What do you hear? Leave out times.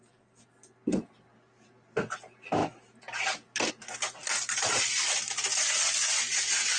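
Hard plastic graded-card slabs clack several times as they are handled and set on the table.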